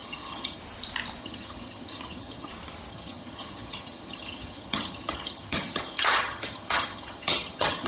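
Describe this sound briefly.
Mouth smacks from chewing a crêpe close to the microphone.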